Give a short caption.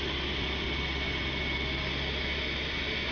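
Steady drone of a C-130 Hercules's four turboprop engines and propellers in flight, heard from inside the flight deck, with a thin steady high tone over the low rumble.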